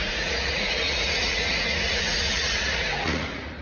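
Cordless framing nail gun pressed against timber: a steady whirring hiss for about three seconds, then one sharp shot as it drives a nail into the stud and plate.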